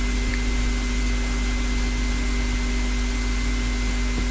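Steady low electrical hum with constant hiss: the background noise of the recording setup, with no other sound in front of it.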